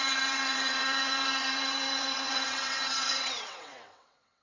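Oscillating multi-tool with a saw blade cutting into a timber architrave, cutting out the notch for the door frame's groove: a steady, high-pitched buzz. About three and a half seconds in the tool is switched off and winds down, falling in pitch, with a faint click near the end.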